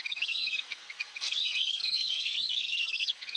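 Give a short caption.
Lesser whistling ducks calling.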